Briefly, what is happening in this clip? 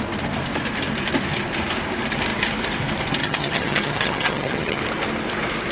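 Model railway steam locomotive hauling a coach along the layout's track: a steady running rumble with many small clicks from the wheels on the rails, running smoothly without derailing.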